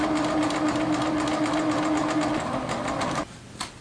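Juki sewing machine stitching at a steady speed, with rapid, even needle strokes, as it sews a boxed corner seam closed; it stops about three and a half seconds in. A single snip of scissors cutting the thread follows near the end.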